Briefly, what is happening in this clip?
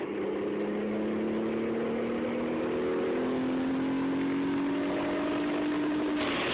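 Supercharged Renault Clio V6's 3.0-litre V6 engine heard from inside the cabin on the move.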